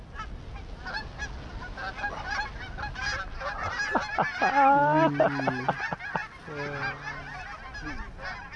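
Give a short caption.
A large flock of geese honking overhead: many overlapping calls throughout.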